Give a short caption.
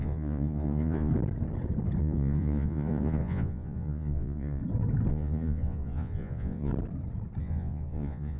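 Car driving along an unpaved dirt road, heard from inside the cabin: a steady low rumble of tyres and engine, with light clicks and rattles throughout.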